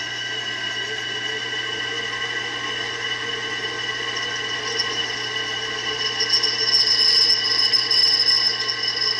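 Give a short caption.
Drill press running as its twist drill cuts a dowel hole through a stock VW flywheel, guided by a drill jig, with a steady motor hum.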